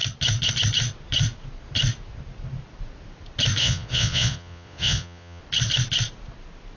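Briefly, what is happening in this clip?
Airsoft guns firing sharp shots in quick strings of several.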